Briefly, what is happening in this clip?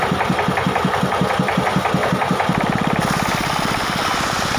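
Wood band sawmill running, its Dongfeng diesel engine chugging steadily in fast, even beats. Three short stretches of added hiss come over the engine.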